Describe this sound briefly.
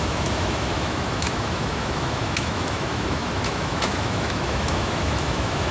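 A machete chopping bamboo stems.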